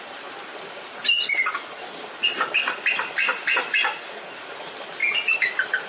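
Bald eagle calling: three bouts of rapid, high-pitched chattering notes, over a steady hiss. The first and last bouts step down in pitch, and the middle one is a longer run of about eight notes.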